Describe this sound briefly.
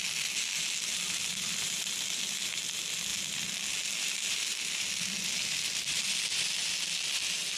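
Beef burgers and onion rings sizzling steadily on a ridged cast-iron griddle pan over a gas stove, a good sizzle, with a low steady hum beneath.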